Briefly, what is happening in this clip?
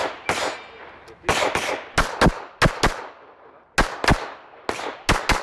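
Handgun shots fired in quick strings, each a sharp crack with a short echo.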